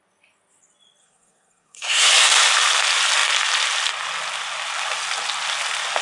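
Chopped onions hitting hot oil and cumin and fenugreek seeds in a nonstick pan: a loud sizzle starts suddenly about one and a half seconds in, eases a little after a couple of seconds and goes on as a steady frying hiss while they are stirred, with a few sharp clicks of the spatula near the end.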